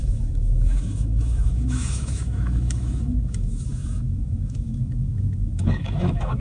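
Car on Kumho WinterCraft SUV Ice WS31 studded winter tyres driving slowly through deep, fresh, unpacked snow, heard from inside the cabin: a steady low rumble with irregular crackles and rushes of snow under the tyres.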